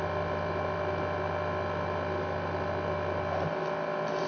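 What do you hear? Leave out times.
ASUS X543UA laptop running with a loud, steady whine of several tones, the 'jet engine' noise of a broken-down laptop.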